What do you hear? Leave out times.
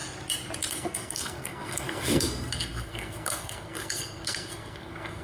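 Eating at a table: utensils clicking and scraping against dishes in many irregular sharp taps, with biting and chewing.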